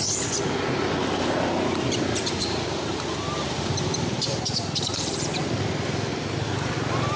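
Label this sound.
baby monkey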